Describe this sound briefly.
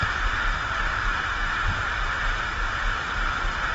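Wind buffeting an outdoor camera microphone in irregular low rumbling gusts over a steady faint hiss, with two small clicks.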